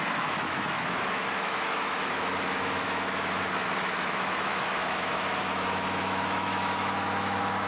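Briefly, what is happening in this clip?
Cars driving slowly side by side: a steady engine note whose pitch shifts in steps as the speed changes, over an even rush of wind and tyre noise.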